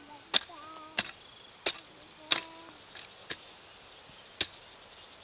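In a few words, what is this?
hoe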